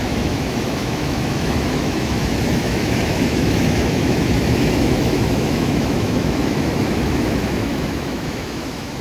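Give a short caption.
Ocean surf breaking on a cobble beach.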